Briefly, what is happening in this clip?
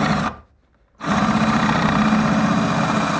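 Power drill running steadily under load as a 1¼-inch flat wood bit bores through a timber floor joist, with a steady high whine.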